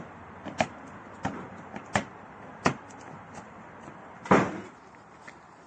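Footsteps, one about every two-thirds of a second, followed by one louder thump about four and a half seconds in.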